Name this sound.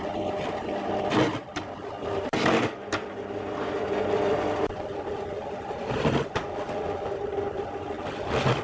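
drill press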